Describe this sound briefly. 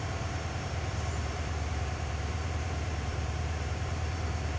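Diesel locomotive idling with a steady hum and high whine.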